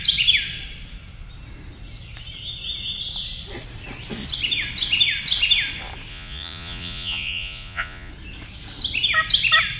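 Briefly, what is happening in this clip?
Turkeys gobbling and calling in the woods, in about six separate bursts of rapid rattling notes. Two of the bursts run into strings of loud, evenly spaced notes, about ten in a row.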